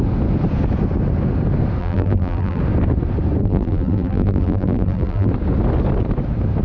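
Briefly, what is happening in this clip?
Steady wind rushing over a helmet- or bike-mounted action camera's microphone while riding a Yamaha NMAX scooter, with the scooter's running and road noise underneath.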